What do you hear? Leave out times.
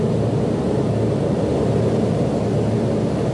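Steady roar of jet airliner cabin noise, engines and rushing air, heard from inside the cabin on final approach with the aircraft low over the ground.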